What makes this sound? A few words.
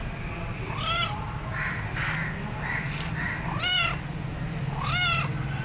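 cat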